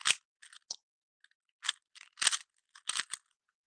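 Rubik's Cube being twisted by hand: a run of short, irregular plastic clicks and rasps as the layers are turned through a solving algorithm.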